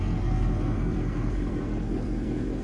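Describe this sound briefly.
Dodge Charger Scat Pack's 392 (6.4-litre) HEMI V8 idling steadily, a deep even rumble.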